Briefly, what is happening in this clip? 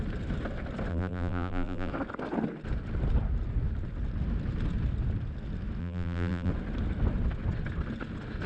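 Mountain bike being ridden along a trail, heard from an on-bike action camera.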